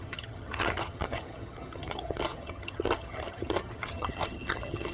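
Close-up crunching and crackling of crisp fried papad being bitten and chewed, in irregular sharp crunches with the loudest about a second in, over a low steady hum.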